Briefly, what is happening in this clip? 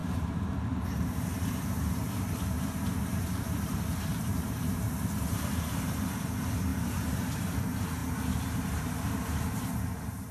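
A steady low rumble.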